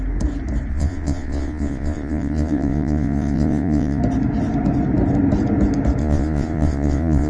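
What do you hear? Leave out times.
Uni Kuru Toga 0.5 mm mechanical pencil with 2B Pentel lead scratching on paper in many quick, short strokes.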